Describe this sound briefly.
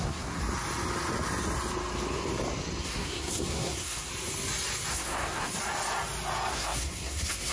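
Compressed-air blow gun hissing as chaff and dust are blown off a combine harvester.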